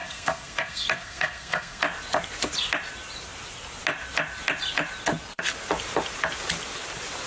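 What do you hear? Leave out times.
Cleaver chopping garlic on a thick round wooden chopping block.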